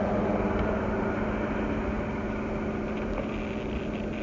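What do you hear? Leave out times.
Vehicle engine idling, a low even hum with one constant low tone.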